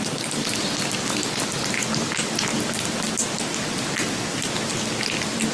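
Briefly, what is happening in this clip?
Cat eating soft wet cat food: faint, irregular wet clicks and smacks of chewing and licking.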